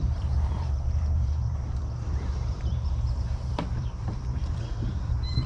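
Footsteps on the planks of a wooden boardwalk, with scattered light knocks and one sharper knock about four seconds in, over a steady low rumble. A single short bird chirp comes near the end.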